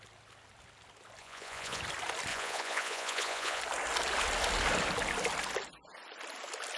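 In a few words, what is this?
fountain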